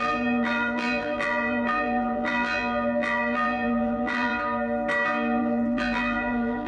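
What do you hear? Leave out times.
Church bells ringing continuously.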